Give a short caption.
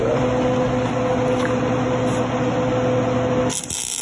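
A steady hum.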